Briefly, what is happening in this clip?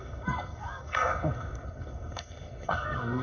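Bullwhip cracking: several sharp cracks.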